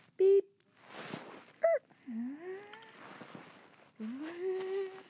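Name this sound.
human voice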